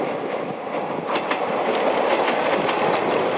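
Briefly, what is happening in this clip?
Heisei Chikuhō Railway diesel railcar passing.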